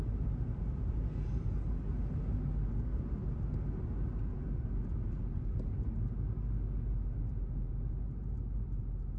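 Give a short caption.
A car driving along.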